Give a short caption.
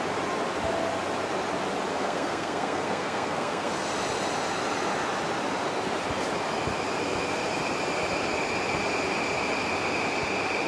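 Steady station-platform noise around a JR East E235-series electric train.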